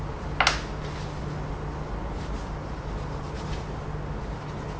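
Small parts handled at a workbench: one sharp click about half a second in, then a few faint ticks over a low steady hum.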